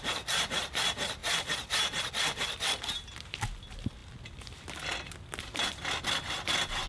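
Hand pruning saw cutting through a tree branch overhead in quick back-and-forth strokes, about four a second. The sawing pauses for about a second and a half midway, with a single knock, then starts again.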